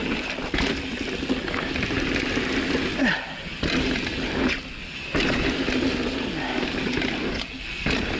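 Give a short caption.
Mountain bike rolling fast down a dirt forest trail: steady tyre and drivetrain noise with frequent sharp knocks and rattles as the bike hits bumps.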